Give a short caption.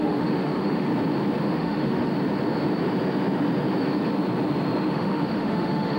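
Steady jet cockpit noise, the engine and rushing air heard from inside the canopy, with a faint high whine that wavers slightly in pitch.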